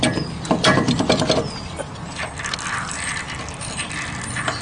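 Metal clinking and rattling as a semi truck's roller wheel bearing is worked loose by hand from the hub: several sharp clinks in the first second and a half, then quieter handling noise.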